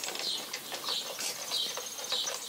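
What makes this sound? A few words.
bird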